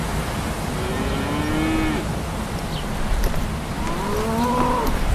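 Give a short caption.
Cattle mooing.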